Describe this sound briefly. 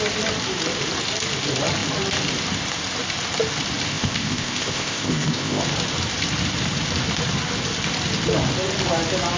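Steady rain during a thunderstorm, an even hiss.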